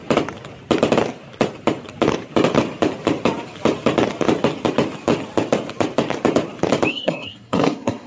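Fireworks display: a dense barrage of aerial shells bursting, several bangs and crackles a second. A short warbling whistle rises and falls about three-quarters of the way through.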